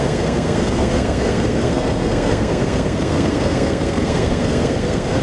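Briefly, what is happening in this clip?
Honda CBR Fireblade's inline-four with an Akrapovic exhaust, ridden at speed and picked up by a camera mounted low by the front wheel. The sound is a steady, loud rush of wind and road noise, with the engine note gliding slowly up and down beneath it.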